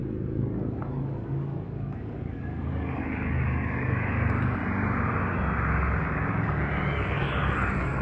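Steady low engine rumble, with a rushing hiss that swells about two and a half seconds in and stays.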